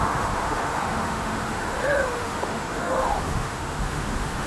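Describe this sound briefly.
Wind rumbling on the microphone over a steady outdoor hiss.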